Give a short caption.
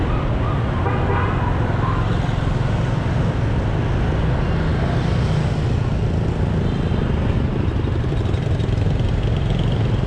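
Steady low rumble of a moving motorbike ridden through town traffic: its engine and road noise, with other scooters passing close by.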